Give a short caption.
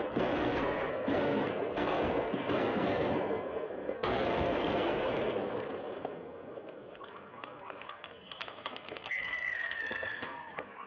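Fireworks going off in a dense barrage of crackling and bangs.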